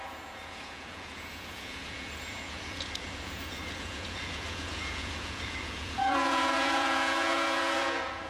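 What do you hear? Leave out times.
Approaching diesel freight locomotive sounding its multi-note air horn in five blasts, the fourth one short, ending in the long-long-short-long grade-crossing signal, over a steady low engine rumble. After the last blast the train rolls past with a steady rumble of freight cars on the rails.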